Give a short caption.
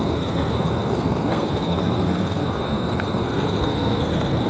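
Steady outdoor background: a low, even rush with a continuous high insect trill, finely pulsing, running over it.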